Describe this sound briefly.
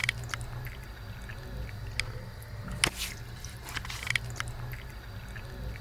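Water running from a bathroom tap into a sink, with splashing and dripping as hands and face are washed under it, over a steady low hum.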